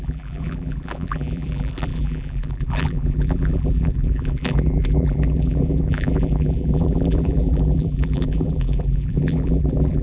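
Wind buffeting the microphone as a heavy low rumble that grows louder about two and a half seconds in, with many small clicks and knocks of water and gear against a plastic fishing kayak.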